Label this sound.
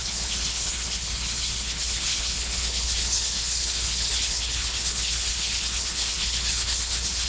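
cooking sizzle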